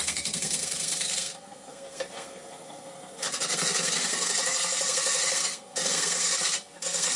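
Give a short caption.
A turning tool cutting a spinning honey locust bowl blank on a wood lathe: a steady cutting noise over the lathe's motor hum.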